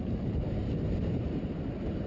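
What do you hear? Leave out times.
Wind buffeting the microphone of a camera riding on a fast road-bike descent: a loud, low, rumbling rush that swells and eases.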